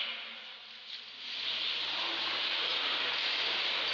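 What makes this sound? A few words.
applause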